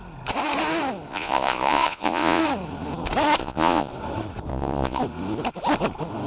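Brushless motors of a 5-inch FPV freestyle quadcopter whining, heard from the onboard camera, their pitch rising and falling quickly with the throttle as it weaves through tree branches, with a few sharp knocks from clipping them. Near the end the motor sound cuts off suddenly as the quad crashes into the tree.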